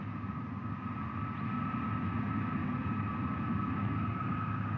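Engine running steadily: a low rumble under a high, steady whine, growing slightly louder over the first couple of seconds.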